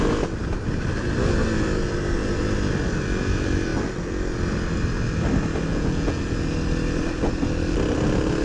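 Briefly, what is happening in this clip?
Kawasaki KLX300's single-cylinder four-stroke engine running under way, its pitch rising and falling again and again as the rider accelerates, shifts gears and eases off.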